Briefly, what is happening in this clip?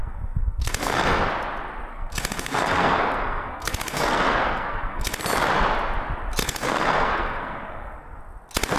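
9mm Uzi submachine gun firing on full auto.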